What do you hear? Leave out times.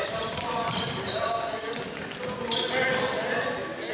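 Basketball game in a gym hall: shouting voices of players, coaches and spectators over a ball bouncing on the hardwood court.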